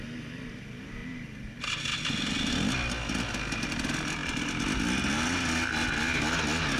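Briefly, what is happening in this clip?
KTM 250 enduro dirt bike engine running quietly.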